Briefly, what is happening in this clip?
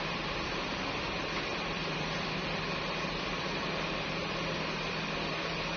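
Steady mechanical drone: a low hum and a high whine over an even noise, unchanging.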